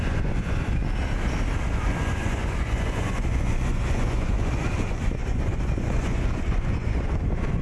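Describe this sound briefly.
Wind buffeting the microphone on a moving motorcycle, over the motorcycle's engine running steadily.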